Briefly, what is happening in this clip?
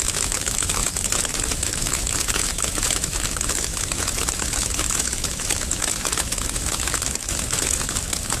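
Steady rain falling, a dense, even patter of many small drops with no break.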